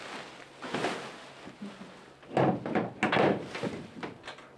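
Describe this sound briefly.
A large woven plastic sack of bean straw rustling as it is hauled and set down.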